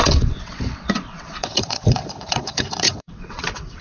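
Plastic wiring-harness connectors clicking and a metal-cased control module rattling as the connectors are unplugged from a car's VSC/ABS computer. A louder clatter opens, then a quick run of sharp clicks follows in the second half.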